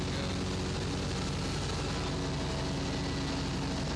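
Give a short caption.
Spartan SRT XD zero-turn mower's 33-horsepower Vanguard V-twin engine running steadily at an even speed while mowing.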